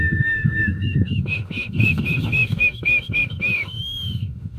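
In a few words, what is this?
whistle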